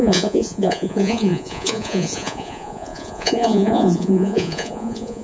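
Spoons and forks clinking and scraping on ceramic plates and bowls during a meal, a scatter of short sharp clinks. Voices talk briefly twice in between, louder than the clinks.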